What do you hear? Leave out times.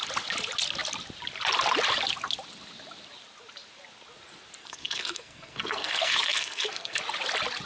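Small boat being rowed slowly.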